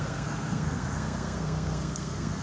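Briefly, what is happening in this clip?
Steady outdoor background noise: a low, ragged rumble under an even hiss, with a few faint clicks.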